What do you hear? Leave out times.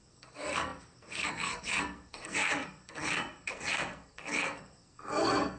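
Round file rasping by hand over a cast-iron tile-cutter frame held in a vise, filing off casting imperfections. A few light strokes.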